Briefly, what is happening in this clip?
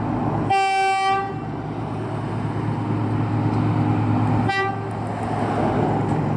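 KiwiRail EM80 track evaluation car sounding its horn.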